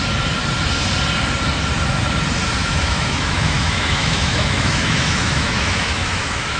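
Distant rumble of the Terran 1 rocket's first-stage engines, a steady rushing noise with a faint thin tone running through it.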